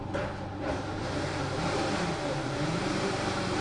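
Countertop blender running, blending coffee with protein powder; it starts up just after the beginning and then runs at a steady pitch and level.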